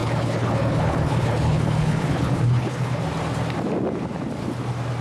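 Motor boat's engine running with a steady low drone, over wind buffeting the microphone and water rushing past the hull. The drone weakens about two and a half seconds in.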